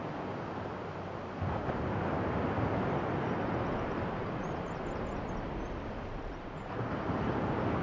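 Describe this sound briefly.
Steady rush of breaking surf and wind.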